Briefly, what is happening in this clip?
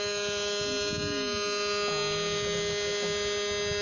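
A steady buzzing hum with many evenly spaced overtones holds one unchanging pitch throughout, with faint low knocks underneath.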